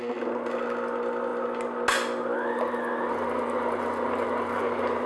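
Electric stand mixer switched on and running steadily, its beater mixing the last of the liquid into a thin chocolate cake batter in a glass bowl. One sharp knock about one and a half seconds in.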